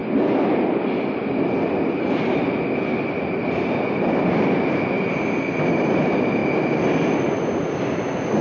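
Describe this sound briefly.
Moscow metro train running into the station: a loud rumble of wheels and running gear with a steady high whine.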